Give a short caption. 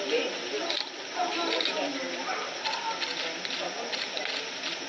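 Indistinct chatter of a crowd of onlookers, with a few sharp clicks scattered through.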